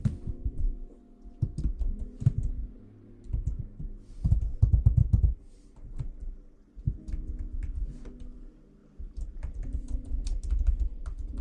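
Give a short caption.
Irregular close-miked clicks and taps with low thumps beneath them: ASMR trigger sounds of an object being handled right at the microphone.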